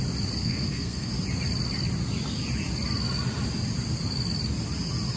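Insects chirring steadily in a high-pitched trill that swells about once a second, over a low rumble.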